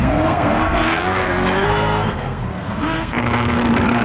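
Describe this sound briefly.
Drift cars running hard through a corner, engine pitch rising and falling as the throttle is worked, over tyres skidding on the track.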